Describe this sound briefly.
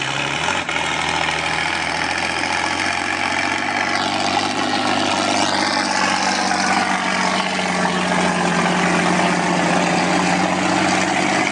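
Straight-piped tractor diesel engines. First a red Fiat tractor is revved up and down several times.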